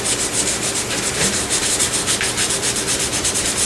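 Hand sanding with a small sanding pad on a harp's varnished wooden pillar: quick, even back-and-forth strokes, about four or five a second. The sanding is rubbing off paint marks that sit on top of the finish.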